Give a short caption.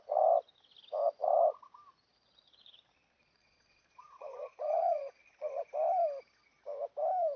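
Spotted dove cooing.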